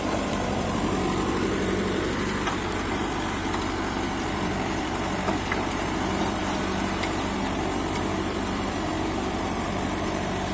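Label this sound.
tractor engine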